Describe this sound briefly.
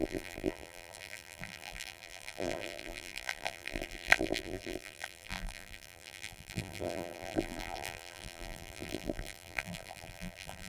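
Muffled water sounds picked up by a camera underwater.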